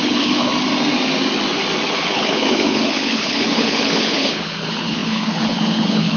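Model trains running on the layout: a steady whir of the small electric motors and wheel noise on the track. About two-thirds of the way through, the higher hiss drops away and a lower hum is left.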